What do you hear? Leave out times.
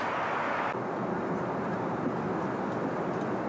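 Steady cabin noise of an Airbus A380 airliner in flight: the even rush of airflow and engines.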